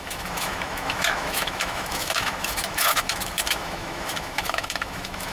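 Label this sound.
wooden slats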